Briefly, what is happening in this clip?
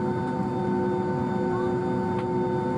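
Cabin noise inside a Boeing 757-200 taxiing, its jet engines running at low taxi power: a steady rumble with several steady whining tones over it.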